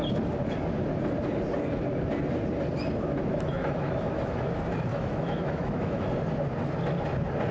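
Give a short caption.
Subway train running along the tracks, heard from inside the front car: a steady, loud rumble and rattle of wheels on rail, with faint short high squeaks now and then.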